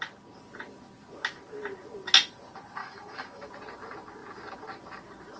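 Small, sharp metal clicks and taps as a loosened seat-cowl bolt and a hex key are handled against a motorcycle's bodywork: about six scattered clicks, the loudest a little over two seconds in, then quiet handling.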